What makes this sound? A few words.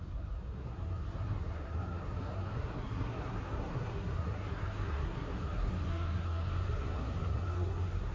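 air compressor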